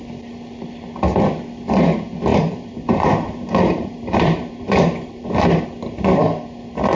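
Hand-crank can opener being turned around the lid of a metal tin, cutting it open in a regular series of strokes, about three every two seconds, starting about a second in.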